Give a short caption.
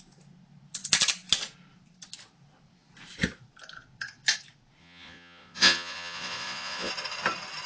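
Kitchen handling sounds while seasoning ribs: scattered clinks, taps and knocks of utensils and containers being picked up and set down.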